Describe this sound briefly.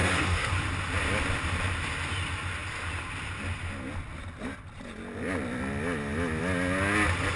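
Trail dirt bike engine heard from the rider's seat, the revs climbing and falling over and over as the throttle is worked on a hill track.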